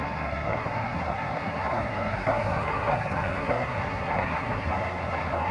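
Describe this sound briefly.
Belarus MTZ 510 tractor's diesel engine running steadily under load as it churns and pushes mud with its front and rear blades.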